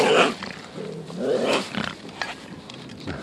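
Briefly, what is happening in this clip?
A bobcat caught in a leghold trap growling and hissing in defensive bursts at a catch pole.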